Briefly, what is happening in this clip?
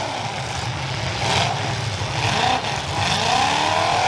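Several full-size demolition derby cars' engines revving hard and unevenly, their pitch climbing and falling over and over as the cars back up and charge. Sudden crunching hits of metal on metal come as the cars ram each other, several close together early on and more later.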